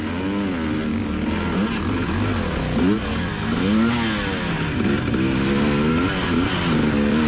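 Two-stroke enduro motorcycle engine heard from the rider's seat while riding through mud, its pitch rising and falling about once a second as the throttle is opened and closed.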